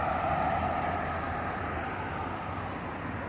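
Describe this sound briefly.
A bus's diesel engine runs close by with a steady low hum.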